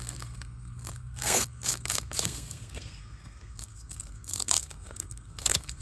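Knife cutting through the base of a young bamboo shoot: crisp crunching cuts in two clusters, a few strokes about a second in and more about four to five seconds in as the shoot is severed.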